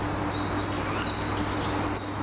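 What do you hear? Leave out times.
Birds chirping.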